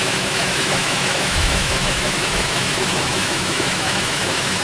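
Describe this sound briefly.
Rice-milling machinery running with a steady rushing hiss of motor and belt drive.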